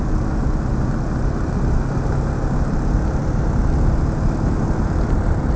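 Motorcycle engine running steadily while riding, mixed with wind rumble on the microphone.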